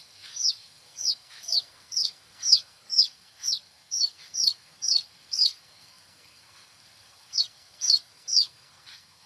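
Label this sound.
chick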